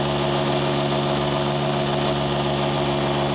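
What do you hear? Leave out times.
An engine running at a constant speed, a loud, steady drone whose pitch does not change.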